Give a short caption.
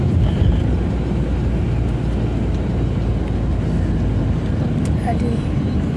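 Steady low road rumble of a car driving, heard from inside the cabin.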